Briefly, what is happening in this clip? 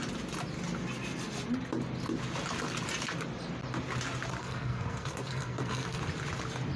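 Wet red sand brick squeezed and crumbled by hand in a tub of muddy water: squelching.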